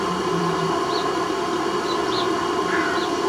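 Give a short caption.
Steady low hum and hiss.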